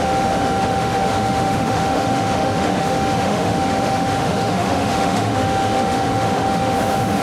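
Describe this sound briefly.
GP38 diesel locomotive heard from inside its cab while under way.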